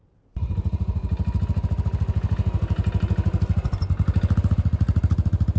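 Motorcycle engine running steadily with a rapid, even pulse. It cuts in suddenly about half a second in.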